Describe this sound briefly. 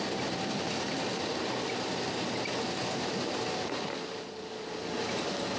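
Budapest line 2 tram running, heard from inside the car: a steady rumble of wheels on rail with thin, steady wheel squeal tones.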